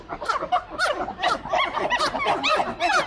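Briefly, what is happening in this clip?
A group of monkeys chattering, with many short, overlapping high calls that rise and fall in pitch.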